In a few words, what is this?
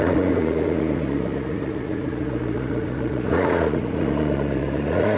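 car engine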